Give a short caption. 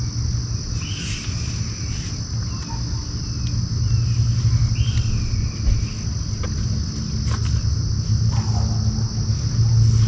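Insects buzzing steadily at a high pitch over a low hum.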